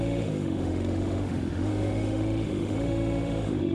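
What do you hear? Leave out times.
Trail motorcycle engine running under way, its pitch rising and falling with the throttle.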